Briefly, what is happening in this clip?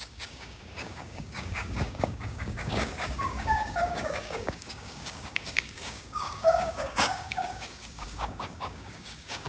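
Three-week-old American Bully puppies whining faintly.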